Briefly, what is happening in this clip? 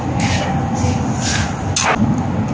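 Small plastic toy parts being handled, giving three sharp clicks with a few fainter taps between them, over a faint steady background.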